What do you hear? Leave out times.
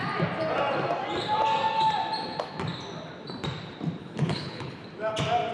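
Live basketball play in a gymnasium: a basketball bouncing on the hardwood court, sneakers squeaking, and players and spectators calling out.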